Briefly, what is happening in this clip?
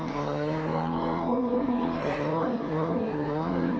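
Snowmobile engine running under throttle, its revs rising and falling unevenly.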